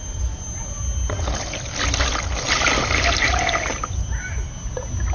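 Water pouring and trickling into a plastic tub, starting about a second in and easing off after about four seconds.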